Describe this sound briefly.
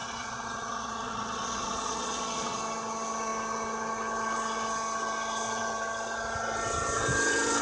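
Radio-controlled Raptor 50 nitro helicopter in a Bell 206 LongRanger scale body flying, its glow engine and rotors running as a steady whine.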